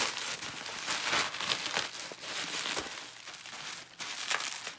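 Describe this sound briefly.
Bubble wrap and packing tape crinkling and tearing as they are pulled off a guitar neck by hand, in irregular surges.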